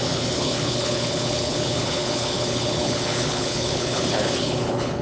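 Top-loading washing machine filling, a steady hiss of water spraying into the tub over a low hum; the hiss drops away about five seconds in.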